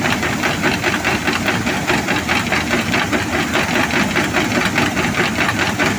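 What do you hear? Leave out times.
Combine harvester running under load while its unloading auger pours winter barley into a trailer: a steady, dense machine noise with a fast even pulsing, ending abruptly.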